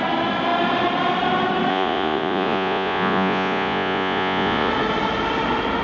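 Metrovagonmash Rusich metro train pulling out of the station: its traction drive gives a whine of several tones over the rumble of the wheels, easing off a little as the train moves away.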